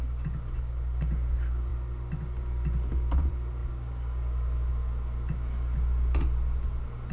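Scattered clicks of a computer mouse and keyboard keys, with two sharper clicks about halfway through and near the end, over a steady low hum.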